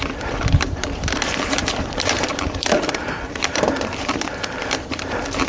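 Mountain bike rolling over a rough dirt and gravel trail: a low rumble from the tyres with many irregular clicks and rattles as the bike jolts over bumps, a few sharper knocks in the middle.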